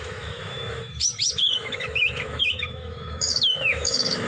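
Oriental magpie-robin (kacer) singing in quick phrases of sharp, sliding whistles, several of them falling steeply, over a steady low hum.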